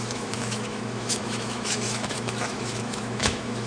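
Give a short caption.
Basketball trading cards being leafed through in the hands, one after another: light, irregular clicks and slides of card stock, over a faint steady hum.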